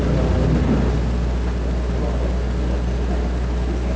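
Room tone: a steady low hum under a light even hiss.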